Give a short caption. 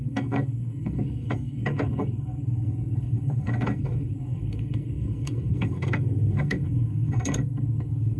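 Irregular metallic clicks, knocks and ratchety clunks from hand work on a van's clutch hydraulics, over a steady low hum.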